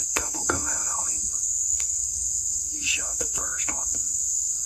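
A steady, high-pitched chorus of insects droning without a break. A man's voice comes in snatches below it.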